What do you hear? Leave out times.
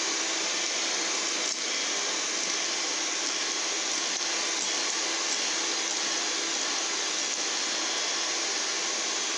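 Electric hand mixer running steadily at one speed, its twin wire beaters whisking a thin mixture of softened dates, date jaggery and oil in a glass bowl.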